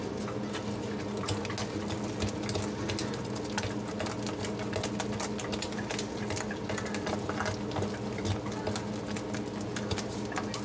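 Silicone spatula stirring and scraping thick hot process soap batter against a plastic bowl: quick, irregular clicks and squelches, several a second, over a steady low hum.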